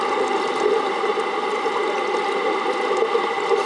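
Steady underwater hum of the plant's running seawater intake pumps heard through the water, a constant drone with several held tones.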